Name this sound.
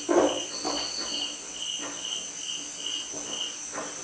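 cricket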